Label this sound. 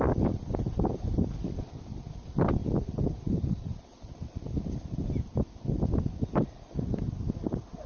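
wind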